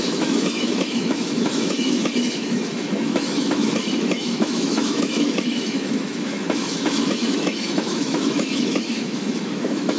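LHB passenger coaches rolling past close by: a steady rumble of steel wheels on rail, with many short sharp clicks as the wheels run over the rail joints.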